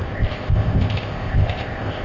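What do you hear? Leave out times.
Footsteps crunching through leaf litter and twigs, with brush rustling and scraping past the camera and a low handling rumble.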